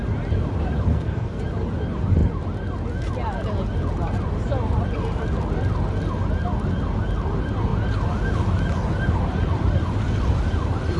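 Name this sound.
siren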